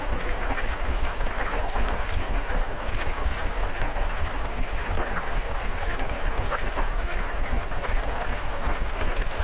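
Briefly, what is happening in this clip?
A steady rushing noise like running water over a constant low hum.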